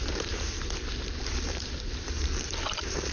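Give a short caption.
Tall dry grass and brush rustling and crackling as a person and a wolf push through it, with sharp snaps of stems and twigs scattered throughout.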